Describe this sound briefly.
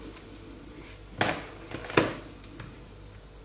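Raw potato slices being laid by hand into a glass baking dish.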